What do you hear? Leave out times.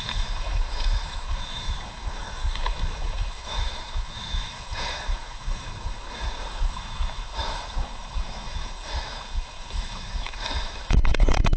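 Low, unsteady rumble of wind and water on the microphone of a camera drifting in an inflatable kayak.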